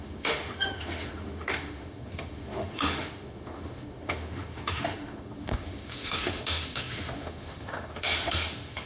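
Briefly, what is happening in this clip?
Long steel ladle stirring soaked chickpeas into masala in a metal pressure cooker pot, with irregular scrapes and clinks of the ladle against the pot's sides and rim.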